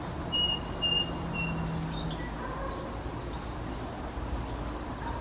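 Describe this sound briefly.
Outdoor natural ambience: insects trilling steadily.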